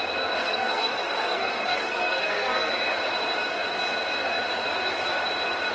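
Steady running noise of a train standing at a station platform, with a continuous high-pitched whine over it.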